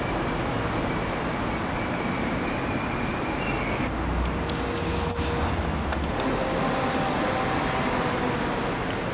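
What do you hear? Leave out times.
Steady background rumble of distant city traffic.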